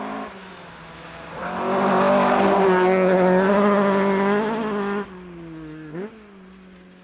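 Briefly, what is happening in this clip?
Rally cars going by one after another on a gravel stage at full throttle: three loud passes, engines revving high, with pitch drops at gear changes and lifts. A car is heard approaching and dying away between passes.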